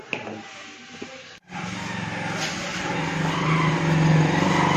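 Motorcycle engine running steadily and growing louder as it comes closer, starting abruptly about one and a half seconds in.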